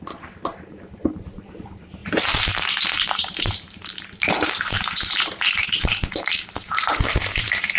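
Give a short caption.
Peeled pointed gourd (potol) pieces frying in hot oil in a kadai. A few scattered clicks come first.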